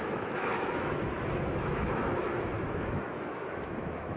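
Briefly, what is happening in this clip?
Boeing 787-8 Dreamliner's two GEnx-1B turbofan engines on approach, landing gear down, passing low overhead.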